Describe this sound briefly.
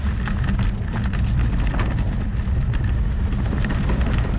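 Wind rumbling on the microphone, tyre noise and frequent clicks and rattles as a Cube Stereo Hybrid 160 full-suspension electric mountain bike runs fast downhill over a dirt, leaf and gravel trail.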